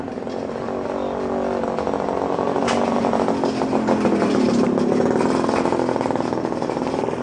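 Motorcycle engine passing by: it grows louder to a peak about four and a half seconds in, its pitch drops as it goes past, and then it fades.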